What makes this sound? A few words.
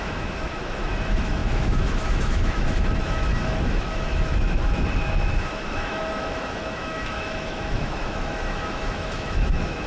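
jet engine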